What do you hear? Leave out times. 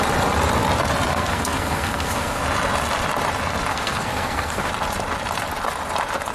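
A plastic toy road roller pushed by hand through sand: a steady gritty scraping and crunching of sand under its wheels and roller, with a few small clicks.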